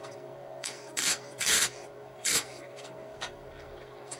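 Short scraping rasps, three loud ones and a fainter one before them, over about a second and a half, as a homemade brake-line flaring tool is handled in a steel bench vise, over a faint steady hum.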